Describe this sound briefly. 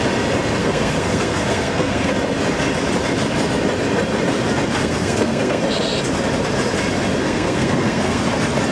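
CSX freight train rolling past close by: freight cars, covered hoppers and boxcars, going by on steel wheels in a loud, steady rush of noise with no letup.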